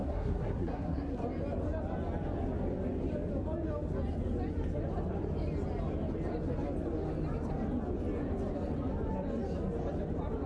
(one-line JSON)
{"title": "Kadiköy ferry terminal, waiting crowd", "date": "2010-09-17 17:11:00", "description": "Istanbul is very dense. You walk and you sit and you stand among as many people as the space around you can bear. This is the ferry terminal in Kadıköy, bearing a very compressed quantity of people waiting to get on the boat.", "latitude": "40.99", "longitude": "29.02", "altitude": "1", "timezone": "Europe/Istanbul"}